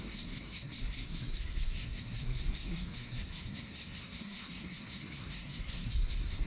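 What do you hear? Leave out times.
Cicadas singing in chorus: a steady, rapidly pulsing high buzz that never lets up.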